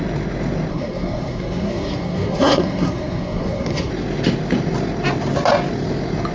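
A ceramic plate knocking against a mixing bowl and the countertop, two sharp clatters with a few light clicks between them, over a steady low hum.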